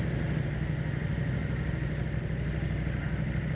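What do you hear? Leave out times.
Sport motorcycles idling close by, a steady low engine drone.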